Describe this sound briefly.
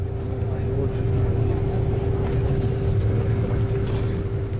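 Steady low rumble of a moving bus heard from inside.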